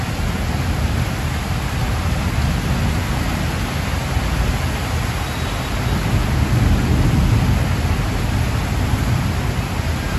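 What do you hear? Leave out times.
Heavy rain pouring steadily onto a corrugated metal roof and trees.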